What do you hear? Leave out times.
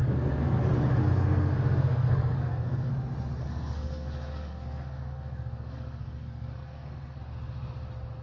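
Metra commuter train's diesel locomotive throttling up to pull out.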